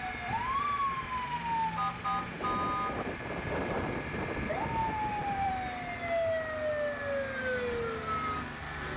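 Fire engine siren sounding: whoops that rise quickly and fall slowly, two short steady blasts, then one long falling wail, over the constant hiss of the truck's water cannon jet and wind.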